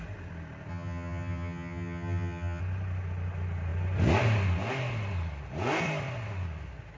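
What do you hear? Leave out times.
Triumph Rocket 3 motorcycle's three-cylinder engine at idle, revved in about six quick throttle blips that each rise and drop back to idle.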